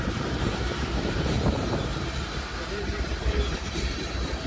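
Freight train passing at close range: a mid-train distributed-power diesel locomotive running by, with the steady low rumble of the freight cars' wheels on the rails.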